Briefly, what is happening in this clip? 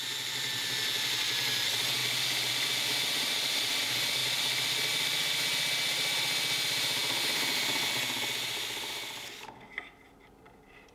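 Cordless drill boring into an oak crossbow stock.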